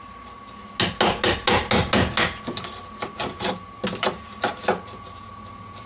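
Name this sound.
hammer and chisel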